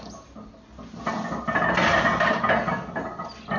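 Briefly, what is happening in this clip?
Heavily loaded barbell in rack pulls, set down on the power-rack pins and pulled off again.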